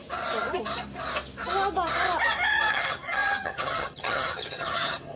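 Chickens clucking and a rooster crowing, a string of short, bending calls.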